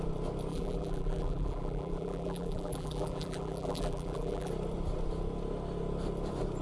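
Motorcycle engine running steadily at low speed on a rough, rocky off-road track, with frequent metallic rattling and clicks over the low drone.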